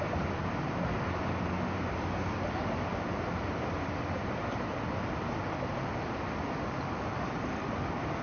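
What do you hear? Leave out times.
Steady engine drone of a river cruise boat heard on board, a low hum under an even rush of water and wind.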